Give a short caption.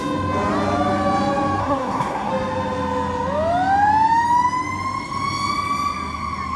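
Fire engine's mechanical siren wailing: it winds up quickly and coasts slowly down, again and again.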